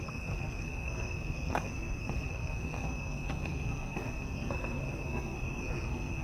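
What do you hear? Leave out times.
A steady chorus of night insects, an unbroken high trill at two pitches, with a person's footsteps ticking softly underneath at an even walking pace.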